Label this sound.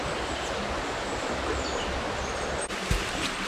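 ambient noise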